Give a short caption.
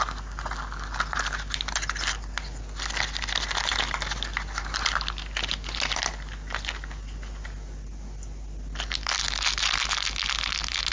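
Thin plastic wrapper crinkling and crackling as it is peeled off a toy-lollipop ball, in three stretches of rustling with sharp little clicks, separated by short pauses.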